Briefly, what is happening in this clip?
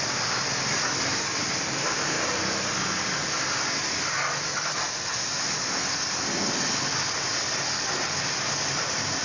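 Electric pressure-washer pump running while its jet sprays water onto a motorcycle's front wheel and fork: a steady hiss of spray over the pump's hum, with no break.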